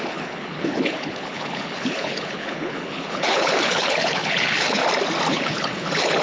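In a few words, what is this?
water lapping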